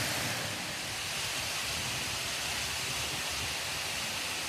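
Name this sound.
model train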